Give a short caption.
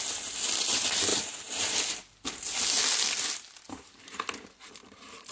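Packing tape and cardboard crinkling and tearing as a folding pocket knife is worked along the taped seam of a cardboard box, in several bursts with short pauses between them.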